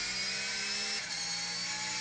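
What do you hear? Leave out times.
Porsche Carrera Cup race car's flat-six engine at full throttle, heard from inside the stripped cockpit.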